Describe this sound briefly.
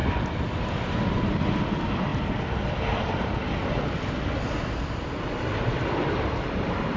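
Airbus A380-842's four Rolls-Royce Trent 970 turbofans at takeoff thrust through the takeoff roll and liftoff: a steady, heavy jet rumble.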